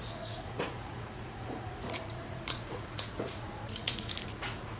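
Kitchen scissors snipping through the shells and legs of fresh raw shrimp: a scatter of short, crisp crunching snips at uneven intervals, the sharpest about three and a half seconds in.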